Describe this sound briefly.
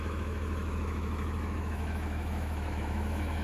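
John Deere farm tractor's engine running steadily with a low, even hum while its front loader lifts a steel grain bin on a strap.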